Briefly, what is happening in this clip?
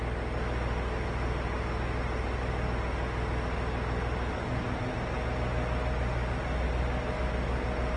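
JR Hokkaido H100 'DECMO' diesel-electric railcar standing at the platform with its diesel engine running at idle.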